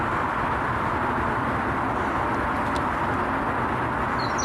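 Steady outdoor background noise, an even hiss with a low rumble beneath, with a few short high bird chirps near the end.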